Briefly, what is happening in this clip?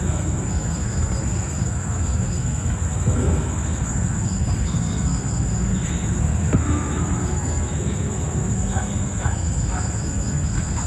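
Dusk insect chorus: a steady high-pitched drone.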